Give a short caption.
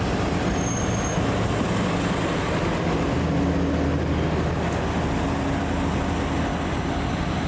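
Diesel train at a standstill or crawling, with the V12 diesel engine of its JR DE10 diesel-hydraulic locomotive running steadily at idle.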